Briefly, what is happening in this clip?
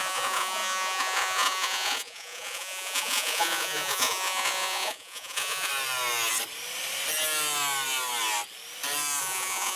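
Angle grinder with a thin cutting disc cutting through thermoformed acrylic sheet, trimming the excess flange from a formed letter. The motor's whine wavers up and down in pitch as the disc bites into the plastic, and the sound breaks off briefly several times.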